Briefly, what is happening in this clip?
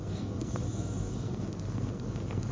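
Stylus scratching across a pen tablet in short strokes.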